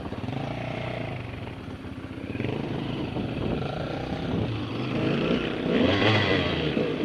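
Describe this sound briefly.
Dirt bike engine revving up and down repeatedly as it is ridden over a dirt track, heard from the rider's helmet.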